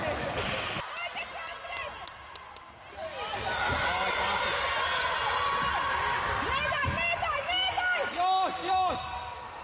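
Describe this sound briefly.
A handball bouncing and thudding on a wooden sports-hall floor during a children's match.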